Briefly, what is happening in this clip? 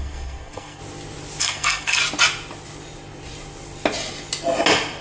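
A spoon stirring a thick coconut and jaggery filling in a pan, with scattered scrapes and knocks of metal against the pan and short pauses between strokes.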